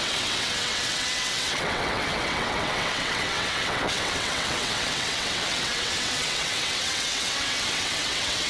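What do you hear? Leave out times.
V6 engine of a Top Race V6 touring car heard from inside the cockpit at racing speed, loud and mixed with heavy wind and road noise.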